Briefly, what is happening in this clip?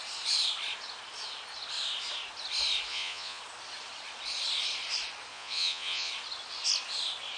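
Natural ambience of steadily flowing water with many small birds chirping and calling over it.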